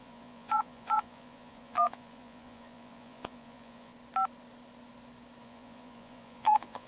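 Touch-tone phone keypad dialing: five short two-tone beeps at uneven intervals, over a steady low hum on the line.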